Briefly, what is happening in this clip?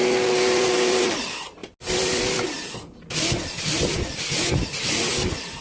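Electric drill with a socket bit.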